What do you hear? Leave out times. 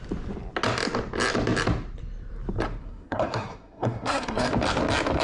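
Ratchet wrench clicking in repeated short runs, with pauses between, as bolts on a jet ski's panel are turned by hand.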